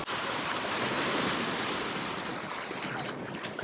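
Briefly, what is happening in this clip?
Ocean surf washing against a rock ledge, with wind buffeting the microphone.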